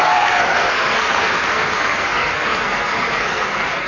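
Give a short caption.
Audience applauding in an auditorium, the clapping slowly dying away.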